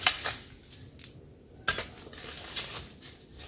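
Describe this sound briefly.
Leafy garden plants being cleared by hand.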